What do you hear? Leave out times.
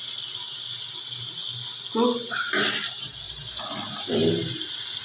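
Karela chicken sizzling steadily in a metal pot as it is stirred.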